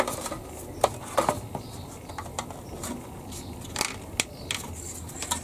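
Hard plastic of a 1/16 scale tank model hull being handled and turned over on a workbench: a sharp click at the start, then a handful of lighter clicks and taps.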